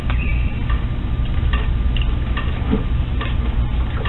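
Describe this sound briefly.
Opossums eating dry food.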